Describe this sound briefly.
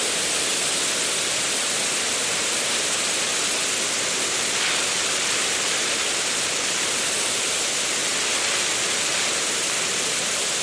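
Steady rush of airflow over the microphone of a camera mounted outside a DG-100 sailplane in flight: a loud, even hiss with no engine note.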